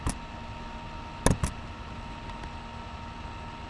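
Computer mouse clicked twice in quick pairs, two double clicks about a second and a half apart, over a faint steady electrical whine and hiss.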